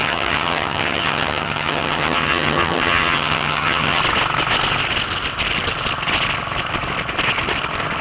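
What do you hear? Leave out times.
Royal Enfield single-cylinder motorcycle engine running under way, heard from on the bike as a fast, rough, crackly beat over wind and road noise.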